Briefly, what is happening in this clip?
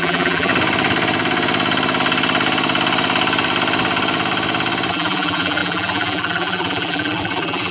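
Single-cylinder diesel engine of a two-wheel hand tractor running steadily under load as it pulls through a flooded rice paddy.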